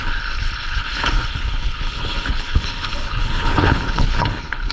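Atomic skis sliding slowly over packed snow, a steady scraping rumble with wind on the helmet-camera microphone. A few sharp clicks near the end as the skier comes to a stop.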